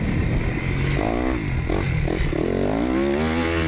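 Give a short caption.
Dirt bike engine heard from on board while being ridden around a motocross track, its pitch climbing and dropping over and over as the throttle opens and closes and the gears change.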